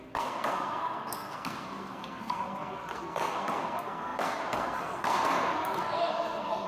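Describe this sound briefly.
Paddleball rallies: the rubber ball cracks sharply off solid paddles and the front wall, with echo from a large indoor court hall.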